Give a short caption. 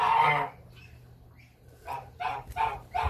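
Penned poultry calling.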